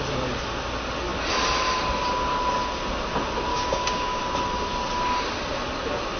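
Inside a Tobu 10000 series train standing at a station, with the air conditioning running steadily. About a second in, a steady high tone sounds for about four seconds, and there are two sharp clicks near the middle.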